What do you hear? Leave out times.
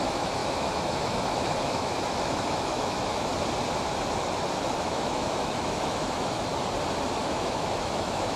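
Waterfall pouring over a rock face.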